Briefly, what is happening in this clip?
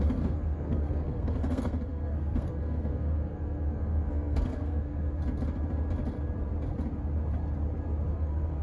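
Scania N270UD double-decker bus's engine, a 9-litre five-cylinder diesel, running steadily at speed, heard from inside the cabin as a heavy, constant low drone.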